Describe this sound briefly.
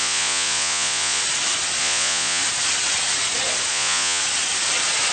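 A steady, even hiss that does not change in level.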